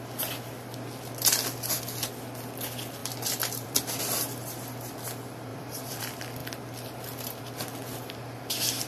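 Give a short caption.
Paper bag and its plastic liner crinkling and tearing in the hands, with white crumbly chunks breaking apart and dropping onto aluminium foil, in many short irregular crackles.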